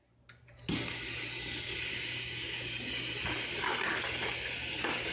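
Butane micro torch igniting with a sharp click about half a second in, then its flame hissing steadily, with a few light clicks near the end.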